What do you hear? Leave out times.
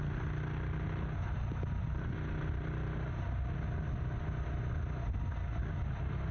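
Ducati Scrambler's air-cooled L-twin engine through a Termignoni full-system exhaust, running loud and steady at motorway cruising speed, its pitch rising and dipping a little several times with the throttle.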